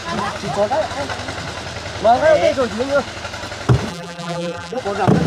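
Men's voices talking over hand concreting work, with two sharp knocks about a second and a half apart near the end, from the work on the crushed-stone road bed.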